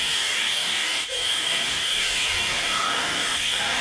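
Very loud, harsh hiss-like noise, like blown-out static, with faint thin whistling tones in it and a brief drop about a second in.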